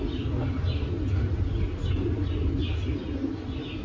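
Birds chirping over and over, a short falling chirp about two or three times a second, over a steady low rumble.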